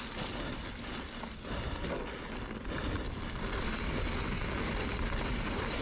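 29er mountain bike riding fast over a dirt trail, heard from a camera mounted on the rider: tyres rumbling on the dirt, small clicks and rattles from the bike, and wind on the microphone. It gets louder about four seconds in.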